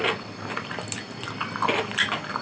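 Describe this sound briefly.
Close-up chewing of instant noodles eaten by hand, heard as many irregular wet mouth clicks and smacks.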